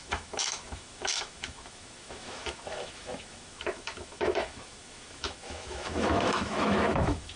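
Ratcheting screwdriver clicking in short strokes as a cabinet handle screw is turned in by hand, a few clicks about half a second apart. Then scattered small clicks and knocks, and near the end a longer rustle ending in a thump.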